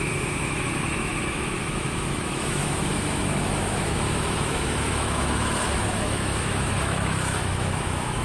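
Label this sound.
vehicle engine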